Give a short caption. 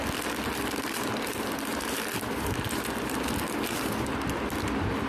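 A cardboard box and a plastic bag of slate pencils being handled: scattered crinkles, scrapes and clicks as the cardboard flaps are folded back and the bag is pulled out, over a steady background hum.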